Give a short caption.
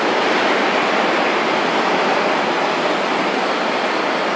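Freight train of flat and tank wagons rolling past on a far track: a steady rolling noise that slowly fades.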